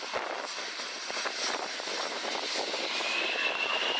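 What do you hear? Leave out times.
Jet noise from the Beriev Be-200 amphibious aircraft's two D-436TP turbofan engines as it flies over.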